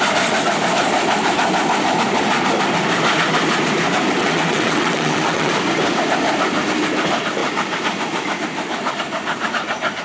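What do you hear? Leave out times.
Steam-hauled train with FS GR 740 locomotives passing close by: a loud, dense rush of wheels and running gear on the rails.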